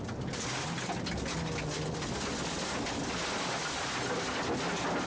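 Rally car driven hard on a gravel stage, heard inside the cabin: the engine runs under load beneath a dense hiss of tyre and road noise, with loose gravel clattering against the car's underside.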